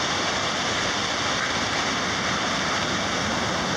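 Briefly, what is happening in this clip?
Paulina Creek rushing over rocks, a steady, even rush of water.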